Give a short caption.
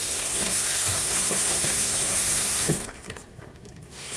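Sticky, squelching clicks of a hand kneading marinated chicken pieces in a glass bowl.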